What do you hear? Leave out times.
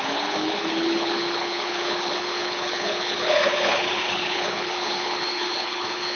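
Festool Domino joiner running with its dust extractor drawing through it, a steady mechanical whine with a couple of brief surges as mortises are plunged into the edge of a maple board.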